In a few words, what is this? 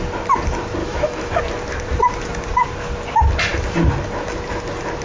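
puppy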